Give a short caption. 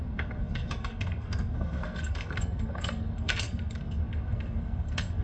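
Irregular small metallic clicks and clinks of mounting bolts and hardware being handled and threaded in by hand, over a steady low hum.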